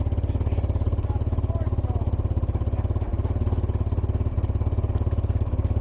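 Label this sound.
ATV engine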